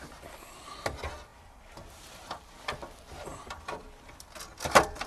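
Plastic dash trim bezel around a 2005 Chevrolet Silverado's gauge cluster being pressed into place by hand, its retaining clips snapping in with a few separate sharp clicks and knocks, the loudest near the end.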